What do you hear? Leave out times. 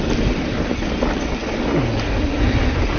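Mountain bike riding fast down a dirt trail: a steady rumble of knobby tyres on the ground, with the frame and parts rattling and clicking over bumps.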